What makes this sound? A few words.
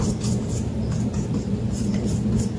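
paintbrush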